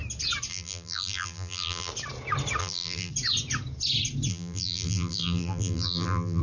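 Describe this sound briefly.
Birds chirping rapidly and without pause, high-pitched and dense.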